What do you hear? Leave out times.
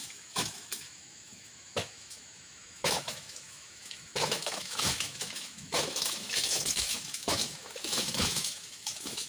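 Dry oil palm fronds crackling, snapping and rustling in irregular sharp cracks as an overgrown palm is pruned.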